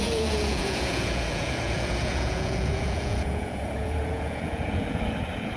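Diesel multiple-unit train running: a low rumble with a thin whine that dips slightly in pitch and then holds steady.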